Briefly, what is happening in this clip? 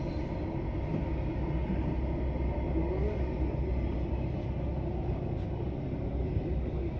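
Delhi Metro train running at steady speed between stations, heard from inside the carriage: a continuous low rumble of wheels on rail and traction motors.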